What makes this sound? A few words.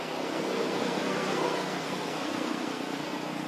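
engine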